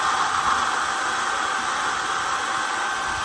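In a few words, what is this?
air duster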